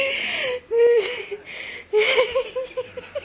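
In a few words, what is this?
laughter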